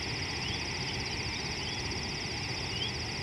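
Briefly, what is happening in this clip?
Steady outdoor bush ambience: a constant low rumble under a continuous high hiss.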